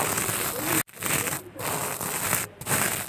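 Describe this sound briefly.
A flat card spreader scraping over a glued jigsaw puzzle, spreading puzzle glue across the pieces.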